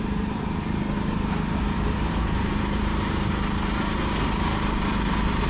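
A river party boat's engine idling steadily, slowly growing louder.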